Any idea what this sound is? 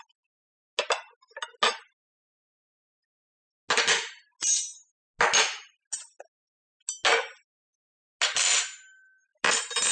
Sound effects > Objects / House appliances
Forks or knives being placed on a table. Recorded with Zoom H6 and SGH-6 Shotgun mic capsule.